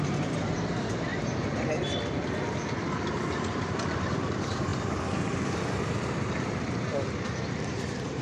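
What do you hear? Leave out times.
Street ambience: a steady rumble of road traffic with people talking over it.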